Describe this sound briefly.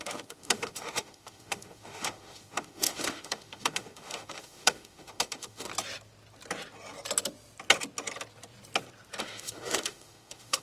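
Pliers wrench clicking and scraping on the threaded fitting of a Hayward pool heater's new temperature sensor as it is turned tight in short strokes.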